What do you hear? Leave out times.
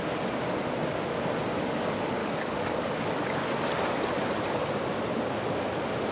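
Turbulent white water of the Zambezi churning in the Boiling Pot whirlpool below Victoria Falls.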